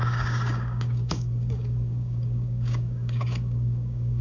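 Glossy trading cards being slid and flipped from the back of a stack to the front in the hands: a short rustle near the start, then a few light clicks and scrapes of card edges, over a steady low hum.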